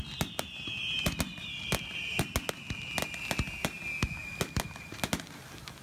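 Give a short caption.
Fireworks display: rapid, irregular bangs and cracks of bursting shells.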